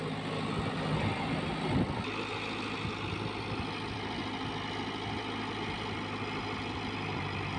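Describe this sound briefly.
JCB backhoe loader's diesel engine running steadily at close range.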